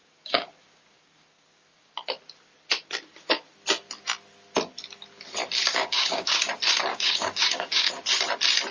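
Tupperware Turbo Chef pull-cord chopper being worked by hand. There is one clack about half a second in, then a few separate pulls, each a short ratcheting whir, and from about five and a half seconds in quick pulls at about three or four a second.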